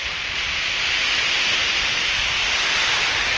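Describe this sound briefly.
Ocean surf breaking and washing up the sand as a steady hiss.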